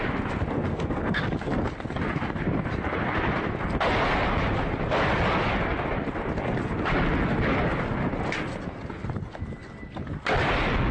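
Running footsteps and loud rubbing and knocking from a phone carried by a sprinting man, dense and irregular, easing a little about eight and a half seconds in before picking up again near the end.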